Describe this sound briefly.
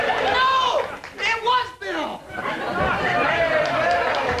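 Several people's voices talking over one another, the words indistinct.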